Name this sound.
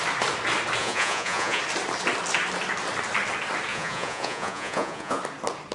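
applause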